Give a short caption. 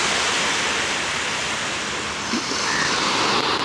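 Small waves washing onto a shallow sandy shore.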